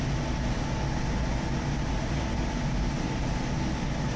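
Steady low drone of a cargo ship's running engine-room machinery, heard inside the engine control room, with an even hiss over it.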